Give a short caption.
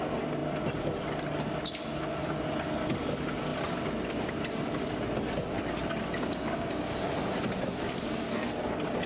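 Truck-mounted concrete mixer pump running steadily, a constant machine hum with a continuous light rattle and clatter.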